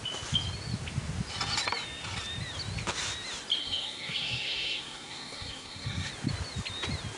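Outdoor field ambience: several birds chirping with short, wavering high notes throughout, over a low gusting rumble of wind on the microphone.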